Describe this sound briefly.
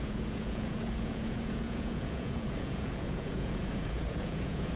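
2023 Honda Civic Type R's stock turbocharged 2.0-litre four-cylinder heard from inside the cabin under hard acceleration. The engine note climbs in steps, each rise cut by a drop at a gear change.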